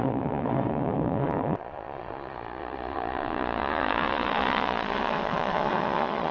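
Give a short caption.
Loud, steady jet noise of the Red Arrows' BAE Hawk formation flying over.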